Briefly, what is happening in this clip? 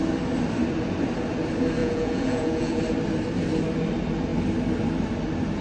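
Long-distance passenger train of white coaches with a red stripe moving slowly through the station tracks.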